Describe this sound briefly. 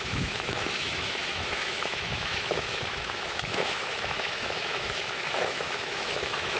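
Small whole fish deep-frying in hot oil in a cast-iron kazan: a steady sizzle.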